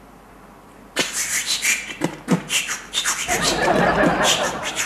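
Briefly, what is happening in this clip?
Beatbox 'scratch' made with the mouth, copying a DJ's record scratch: runs of fast clicks and swishing sweeps, tried several times with short breaks between them.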